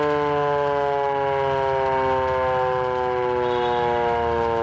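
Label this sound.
hand siren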